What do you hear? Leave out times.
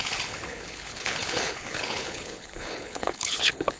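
Footsteps through dry leaf litter and undergrowth: irregular rustling and crunching.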